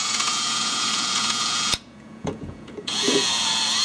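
Makita cordless drill spinning a 3D-printed gear-and-helix mechanism, in two runs of about two seconds each with a stop in between. The steady motor whine wavers slightly in pitch during the second run.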